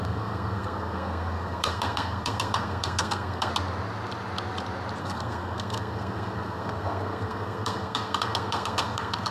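Quick, light clicks and taps in two runs, several a second, as enamelled copper coil wire is worked into the slots of a large three-phase motor stator by hand and with a thin rod.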